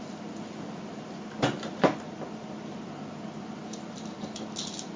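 Small hard clicks and taps of metal screws, parts and a screwdriver being handled on an RC truck chassis: two sharp clicks about two seconds in, then a brief light rattle of small ticks near the end.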